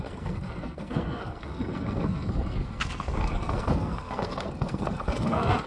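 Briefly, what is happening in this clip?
Mountain bike riding down a rough dirt trail: tyres rolling over dirt and rocks, with irregular knocks and rattles from the bike over bumps.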